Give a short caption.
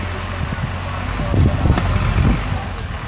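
Caterpillar 424B backhoe loader's diesel engine running steadily while the backhoe arm swings and lifts its bucket.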